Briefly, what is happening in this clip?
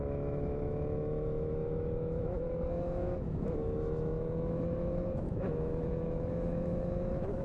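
Motorcycle engine pulling away.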